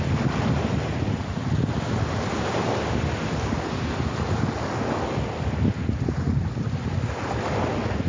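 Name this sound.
sea waves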